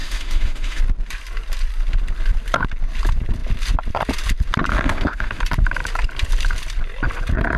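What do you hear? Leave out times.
Dry cane and brush crackling and snapping as a hunter pushes through it on foot.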